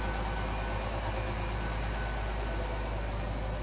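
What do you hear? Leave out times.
Class 810 Aurora bi-mode train standing at the platform, its underfloor power equipment running with a steady low hum and a few steady whining tones above it.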